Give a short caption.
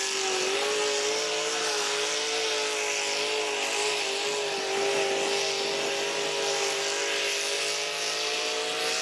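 Modified 1960s Ford pickup's engine at full throttle, pulling a competition sled.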